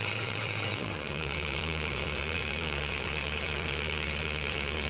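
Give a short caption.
Kagumi Mover crawler carrier's diesel engine starting up and running, its speed stepping up and down several times. This is the test run after a new disc was fitted in its gearbox.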